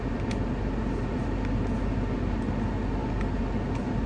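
A 2022 Toyota RAV4's 2.5-litre four-cylinder engine idling steadily in Park, heard from inside the cabin, with a few faint clicks.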